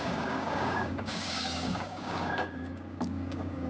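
Forestry harvester with a Waratah H414 head at work: the machine's engine runs steadily under hydraulic load, with a rush of cutting and processing noise from the head about one and a half seconds in.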